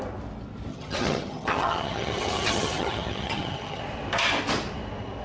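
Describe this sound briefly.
Knocks and rattles of hands handling parts in a car's engine bay.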